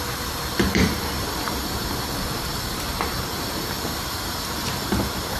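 Pot of rice boiling hard in salted water, a steady bubbling hiss. A single short knock about half a second in and a few faint ticks.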